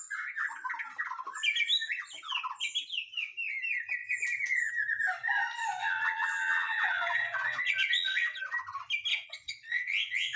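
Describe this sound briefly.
Caged songbirds singing: a loud, varied stream of whistles, rapid trills and chattering phrases, broken by a few short pauses.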